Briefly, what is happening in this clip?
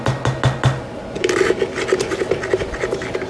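Nearly empty plastic Burman's mayonnaise bottle being shaken upside down and squeezed over a mixing bowl to get the last of the mayonnaise out.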